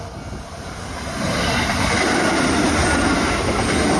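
Kintetsu 8600-series electric train approaching and passing. Its running noise swells from about a second in and stays loud as the cars go by.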